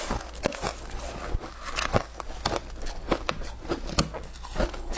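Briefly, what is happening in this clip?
Mouthfuls of shaved ice being bitten and chewed, a dense, irregular run of crisp crunches and crackles.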